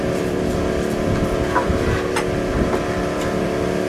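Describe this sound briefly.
Air compressor running with a steady motor hum.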